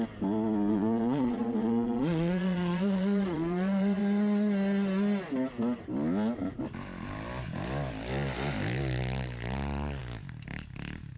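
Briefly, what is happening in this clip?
KTM SX 125 two-stroke motocross engine revving hard under load up a sandy climb, its pitch rising and dropping with the throttle and gear changes.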